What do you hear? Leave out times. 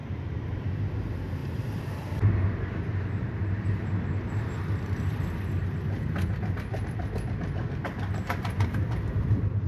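Engine and road noise inside a moving car's cabin: a steady low rumble.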